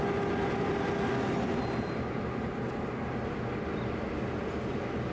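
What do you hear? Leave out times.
Victorian Railways T342, an EMD two-stroke diesel-electric locomotive, rolls slowly past with other locomotives coupled behind, engines running.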